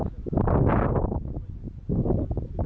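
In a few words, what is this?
wind noise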